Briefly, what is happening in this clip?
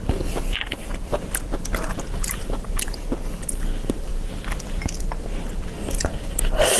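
Close-up biting and chewing of split slipper lobster halves: many small crunches and wet chewing.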